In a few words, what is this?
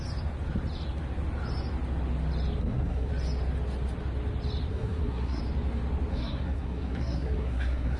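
bird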